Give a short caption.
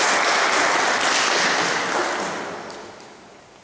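Audience applauding.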